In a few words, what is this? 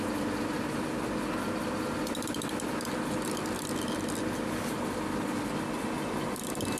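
toy ball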